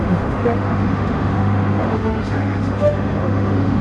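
Steady low hum of a parked passenger train at a station, over a background hiss, with faint distant voices.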